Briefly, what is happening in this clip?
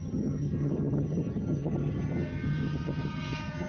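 Motor and propeller of a Zagi flying-wing model plane whining in the air.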